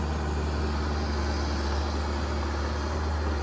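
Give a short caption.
John Deere 650G crawler dozer's diesel engine running steadily as the machine pushes its blade through brush and soil.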